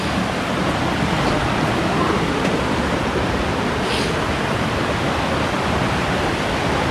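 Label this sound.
stream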